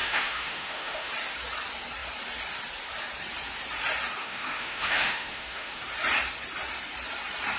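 Heavy hurricane rain and wind: a steady rushing hiss that swells in several gusts.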